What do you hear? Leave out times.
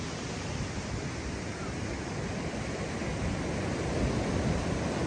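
Ocean surf breaking and washing up a sandy beach, with wind buffeting the microphone.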